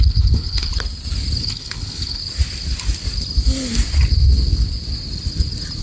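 Crickets trilling steadily, a continuous high-pitched chirring, over a gusty low rumble, with a few faint clicks and a brief soft vocal sound about three and a half seconds in.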